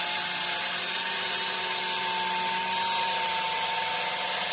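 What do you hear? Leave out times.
Plunge track saw starting up and ripping a long cut through half-inch plywood.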